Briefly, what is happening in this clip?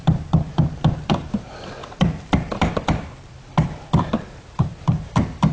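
Positive cable terminal clamp being tapped down onto a car battery post with a non-metallic tool.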